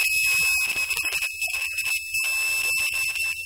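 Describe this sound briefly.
A steady high-pitched tone with overtones that holds nearly one pitch and creeps slightly higher, over a faint rumble.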